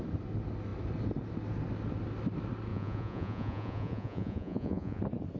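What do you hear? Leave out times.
Steady flight deck noise of aircraft engines running, with wind on the microphone.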